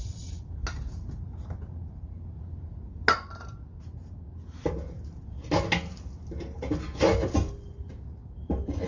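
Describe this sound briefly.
Work from underneath on the rusty exhaust hangers.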